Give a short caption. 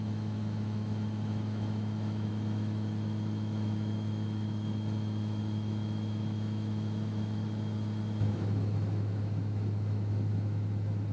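Steady drone of the Jetstream 31's twin Garrett TPE331 turboprop engines and propellers in cruise flight, heard inside the cabin: a deep hum with higher whining tones.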